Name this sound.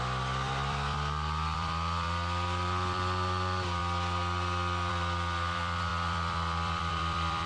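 motorcycle engine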